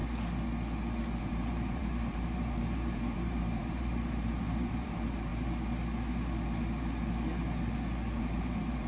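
A steady, low mechanical hum from a running machine, unchanging throughout.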